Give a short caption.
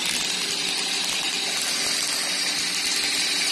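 Small electric motors of toy tractors whining steadily under load as their wheels spin and churn through muddy water in a tug-of-war.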